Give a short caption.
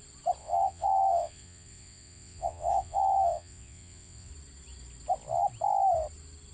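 Spotted dove (tekukur) cooing.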